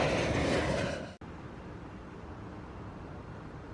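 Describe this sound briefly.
Boeing 737 jet taking off at full thrust.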